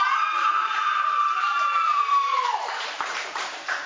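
A spectator's long, high-pitched yell, held for nearly three seconds and sliding slightly down before it breaks off, followed by scattered clapping.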